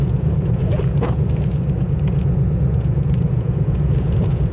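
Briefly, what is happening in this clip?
Steady low drone of a car's engine and tyres on a wet road, heard from inside the cabin while driving.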